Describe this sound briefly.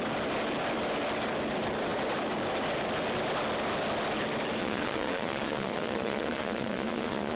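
Twin-turbine rescue helicopter running loud and steady, turbines and rotor together.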